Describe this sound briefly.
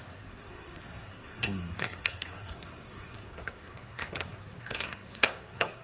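Metal spoon and fork clinking and scraping against a thin plastic takeaway box as the last of the siomay sauce is scooped up. The taps and scrapes come at irregular intervals.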